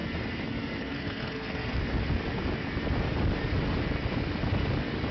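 Old Arctic Cat Pantera snowmobile's two-stroke engine running steadily under way along a snow trail, loud and even throughout.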